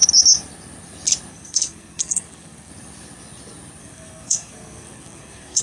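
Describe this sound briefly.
Caged cabai gunung (mountain flowerpecker) calling: a string of short, sharp, high-pitched chirps, some single and some in quick little clusters.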